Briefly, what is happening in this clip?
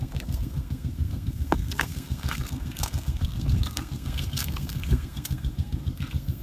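A small engine running steadily at an even, fast low pulse, with scattered sharp crackles over it.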